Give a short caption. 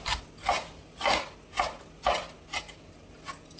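Kitchen knife chopping an onion on a board, small-dicing it.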